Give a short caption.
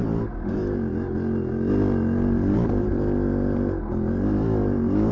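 1986 MStar (Maico) 500 two-stroke single-cylinder dirt bike engine under riding load, its revs rising and falling with the throttle and dropping briefly a few times. The engine is freshly rebuilt and being broken in.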